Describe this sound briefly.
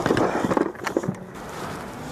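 Wooden plein-air paint box on a tripod being handled.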